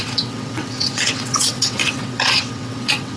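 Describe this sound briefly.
A person biting and chewing a crunchy snack close to the microphone: faint scattered crunches over a steady low electrical hum.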